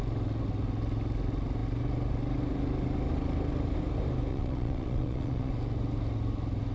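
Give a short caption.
Motorcycle engine running steadily at low speed, heard close up from the rider's helmet.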